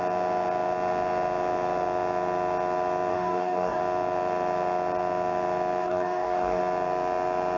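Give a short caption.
Homemade coaxial helicopter's drive and rotors running with a steady pitched hum.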